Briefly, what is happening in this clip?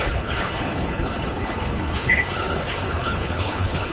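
Toshiba passenger lift's arrival chime.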